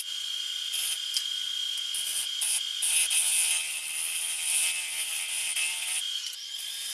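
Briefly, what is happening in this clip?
Bowl gouge cutting the inside of a large pecan bowl spinning on a wood lathe: a steady hissing scrape of the tool on very hard, dry wood during a finishing pass.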